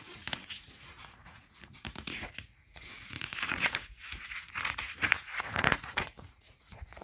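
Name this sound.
paper pages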